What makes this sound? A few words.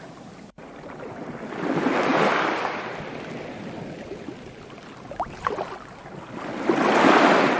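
ocean waves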